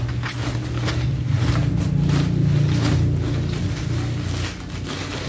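Plastic bubble wrap crinkling and rustling in irregular bursts as it is handled and pulled off a plastic tumbler, over a steady low hum.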